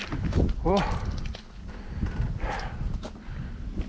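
Mountain bike riding over a loose rocky trail: a steady low rumble with irregular knocks and rattles as the tyres roll over stones. About a second in, a short voiced sound from the rider.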